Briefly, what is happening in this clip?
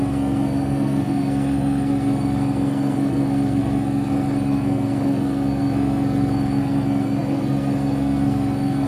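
Candy washing machine in its final spin at up to 1600 rpm: a steady motor and drum hum.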